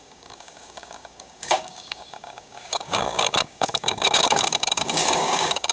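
Handling noise: a loud stretch of rustling and scraping full of sharp clicks and knocks, starting about three seconds in, after a quiet start with a single click.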